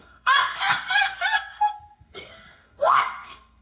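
A person laughing, a quick run of short bursts that rise and fall in pitch, then another loud outburst about three seconds in.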